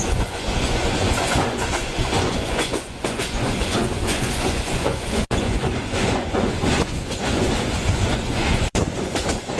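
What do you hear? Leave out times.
Passenger train running at speed, heard from inside the carriage: a loud, steady rumble of wheels on the rails, with the clatter of the wheels passing over rail joints.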